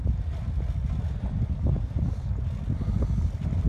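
Uneven low rumble of wind buffeting a phone microphone outdoors, with faint irregular knocks.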